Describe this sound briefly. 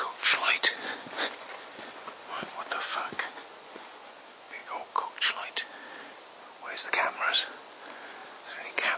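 Footsteps and handling rustle of one person walking.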